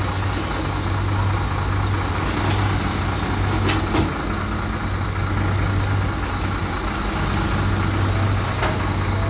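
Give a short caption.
Heavy earthmoving machine's diesel engine running steadily with a deep, even drone.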